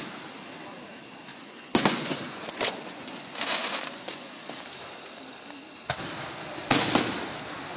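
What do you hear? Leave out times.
Fireworks exploding: a run of sharp bangs, each with an echoing tail.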